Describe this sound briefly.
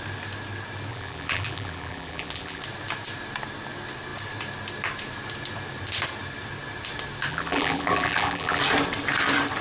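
Peanuts with chana and urad dal frying in oil in a nonstick kadai, stirred with a plastic spatula.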